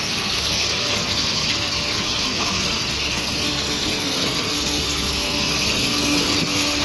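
Steady, water-like rushing hiss of a steel bar induction hardening and tempering line running, with a faint steady hum coming in about halfway through.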